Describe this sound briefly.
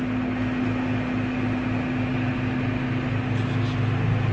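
Steady drone of diesel farm machinery heard from inside a tractor cab, with a Case IH 1660 combine harvesting corn close alongside.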